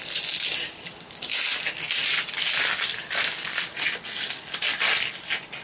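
Foil wrapper crinkling and tearing as it is peeled off a block of cream cheese by hand, in irregular crackles with the loudest about one and a half seconds in.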